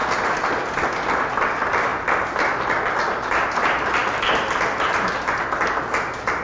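Audience applauding: dense, steady clapping from many hands, thinning out near the end.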